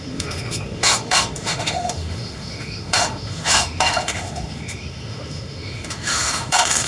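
Metal spoon scraping and clinking against a small frying pan, gathering up the last of the noodles: several short scrapes and clinks with a ringing tail, the longest near the end.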